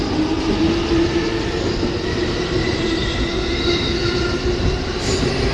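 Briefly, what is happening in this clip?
JR East E233-0 series electric train pulling away and picking up speed: a steady rumble of wheels on rail with the traction motors' whine slowly rising in pitch.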